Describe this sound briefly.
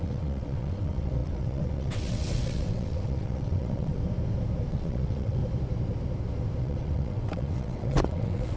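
Caterpillar C13 ACERT inline-six diesel of a NABI 40-SFW transit bus running steadily, a low rumble heard from inside the bus.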